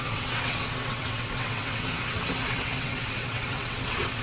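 Steady background hiss with a low, even hum underneath; no distinct sound event.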